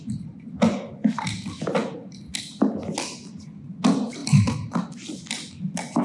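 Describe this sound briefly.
A nunchaku being swung and caught in quick succession.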